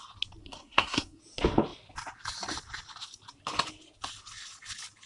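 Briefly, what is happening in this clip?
A stack of Pokémon trading cards being thumbed through in the hands, the cards sliding and clicking against each other in soft, irregular ticks and rustles.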